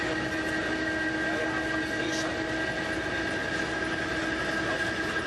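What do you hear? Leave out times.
Nohab diesel locomotive heard from its cab while pulling a heavy freight train: the engine runs steadily with several steady whining tones over the rumble of the wheels on the rails.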